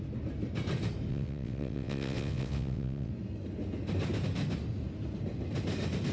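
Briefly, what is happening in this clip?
Double-stack intermodal train of container well cars rolling past close by.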